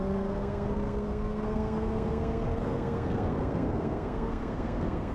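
Motorcycle engine pulling under steady acceleration, its pitch rising slowly for about four seconds, over a constant low wind rush; the engine tone then fades under the wind.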